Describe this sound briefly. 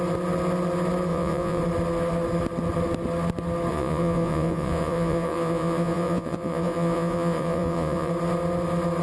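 Multirotor drone's electric motors and propellers running steadily at one unchanging pitch, a buzzing hum with a rush of air.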